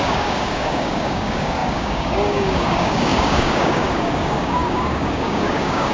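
Ocean surf breaking and washing up the sand in a steady rush, with wind on the microphone and faint chatter of a beach crowd.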